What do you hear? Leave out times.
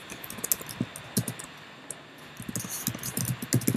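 Typing on a computer keyboard.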